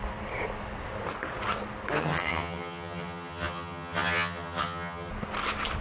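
Metal spoon scraping and clicking against a rice bowl while a man chews, with a brief vocal sound about two seconds in. The spoon is scraping up the last of the rice in the bowl.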